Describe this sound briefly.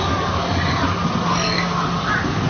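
Ambient soundtrack of a dark ride: sustained low and mid droning tones over a steady hiss.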